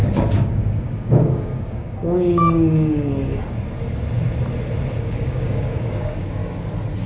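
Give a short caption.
Kone EcoDisc gearless traction elevator car travelling down: a steady low rumble of the moving cab.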